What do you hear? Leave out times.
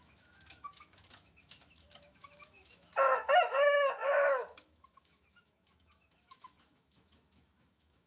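Chicken calls.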